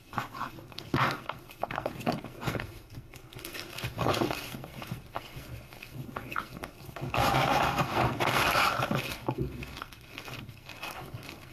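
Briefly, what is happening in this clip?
Hands crumbling and squeezing chunks of gym chalk mixed with cornstarch: an irregular run of soft crunches and crumbles with a few sharp snaps.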